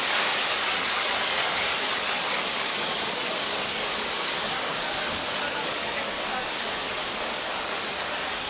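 Loud, steady hiss of power washers spraying water, even and unbroken throughout, easing slightly toward the end.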